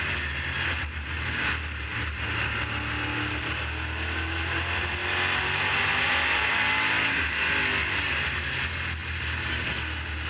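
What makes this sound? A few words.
race car engine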